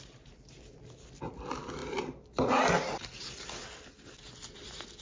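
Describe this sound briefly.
Gloved hands working sushi rice onto a sheet of nori: soft rustling, rubbing and light pats.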